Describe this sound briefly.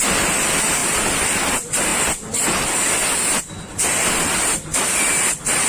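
Compressed air hissing from a blow-gun nozzle aimed at a motorcycle's self-start switch, blowing out the petrol it was just washed in. Long blasts broken by several brief pauses.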